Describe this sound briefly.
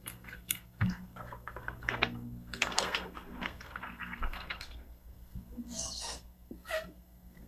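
Large paper plan sheets rustling and crinkling as they are lifted, unfolded and flipped on a table, with scattered small clicks and knocks of handling, over a steady low room hum.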